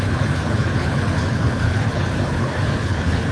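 Blower fans of an artificial tornado machine running steadily: a continuous, even low rush of moving air.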